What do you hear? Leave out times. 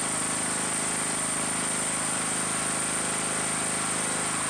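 Craftsman riding lawn tractor's four-stroke engine being started.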